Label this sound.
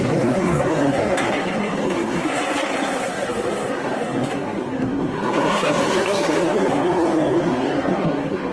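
roller coaster train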